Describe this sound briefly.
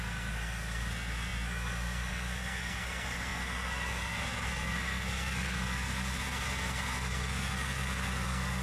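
Off-road 4x4's engine running steadily at low revs, close by.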